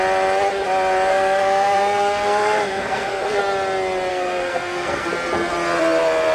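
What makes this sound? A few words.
engine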